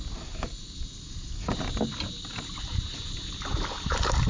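Scattered knocks and thumps against a small plastic boat as a hooked bass is brought aboard, with a cluster of louder knocks near the end.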